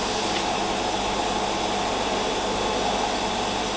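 Steady room tone: an even low hiss with a faint hum underneath, no distinct events.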